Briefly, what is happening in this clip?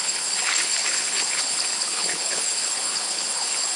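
Steady, high-pitched chorus of insects such as crickets or cicadas.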